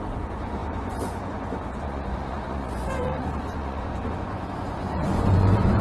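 Detroit Diesel 6V92 two-stroke V6 diesel of a 1955 Crown Firecoach fire engine running at low road speed, heard from the open cab; it grows louder about four and a half seconds in.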